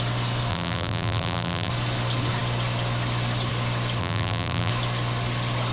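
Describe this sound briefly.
Aquarium filter running: water trickling and splashing steadily over a constant low hum from its pump.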